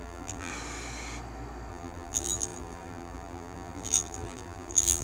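Metal rings and tag on a dog's collar jingling in three short spells as the dog is rubbed and shaken, the last and busiest near the end, with a soft rustle about a second in.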